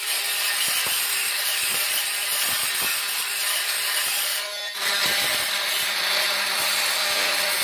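Corded oscillating multi-tool with a thin diamond-grit segment blade running steadily as it grinds old grout out of the joints between floor tiles. The sound dips briefly about five seconds in.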